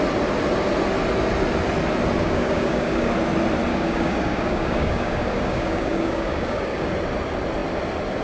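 Steady mechanical rumble of a vehicle with a low droning hum, easing off slightly near the end.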